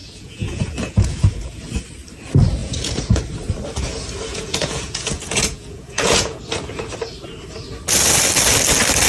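A few light knocks and taps from things being handled on a table, the loudest about two seconds in. Then, about eight seconds in, a thin plastic shopping bag starts crinkling and rustling steadily as it is handled.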